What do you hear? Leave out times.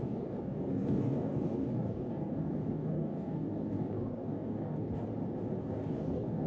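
City bus in motion, heard from inside: steady engine and road rumble with a low engine hum that shifts in pitch.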